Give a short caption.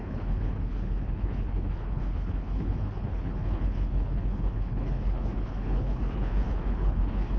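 Engine of a passenger river cruise boat under way, running with a steady low drone over the rush of wind and water.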